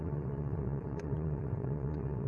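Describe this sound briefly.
Mercedes-Benz Citaro O530 city bus's engine running steadily, heard from inside the rear of the passenger cabin as the bus moves, with a few faint rattles.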